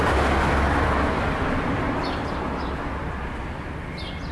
Ex border Border between Slovenia and Italy - IN - OUT
traffic on the ex border between Slovenia and Italy
Gorizia GO, Italy, 7 June 2017, 11:00